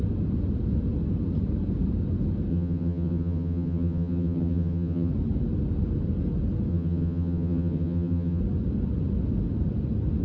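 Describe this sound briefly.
Jet airliner cabin noise on the approach to landing: the steady low rumble of engines and airflow heard from inside the cabin, with a faint steady hum above it.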